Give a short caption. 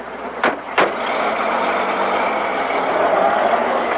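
A car door shutting sharply.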